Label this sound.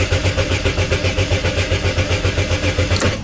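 engine cranking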